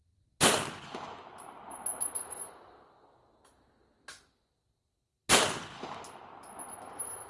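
Two 9mm pistol shots from a Beretta 92FS, about five seconds apart, each a sharp crack followed by a long echo that dies away over a couple of seconds.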